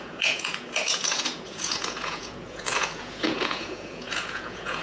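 A crisp chip bitten and chewed, with sharp, uneven crunches; the loudest comes about half a second in.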